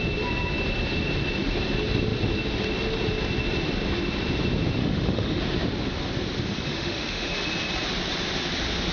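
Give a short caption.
Two Shay geared steam locomotives working a train up a grade, heard from an open passenger car.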